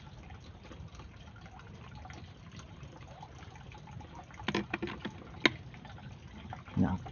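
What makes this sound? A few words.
rifle bolt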